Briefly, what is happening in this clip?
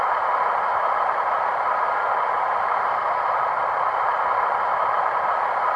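Model railway sound decoder playing a Class 156 diesel unit's engine idle through the model's small onboard speaker: a steady, thin drone.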